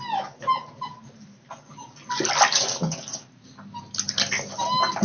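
Dapple dachshund puppy whimpering, with short high cries falling in pitch and a held whine near the end, while water splashes as a hand scoops it from a basin.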